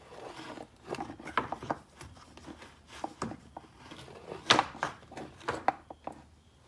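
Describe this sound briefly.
Irregular clicks, scrapes and rattles of hand tools and plastic trim as the screws holding a 2010 Camaro SS's rear lower spoiler are worked loose.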